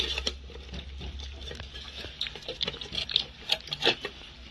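Siberian husky puppies eating dry kibble from stainless steel bowls: a quick, irregular patter of crunching, chewing and smacking, with small clicks of kibble and teeth.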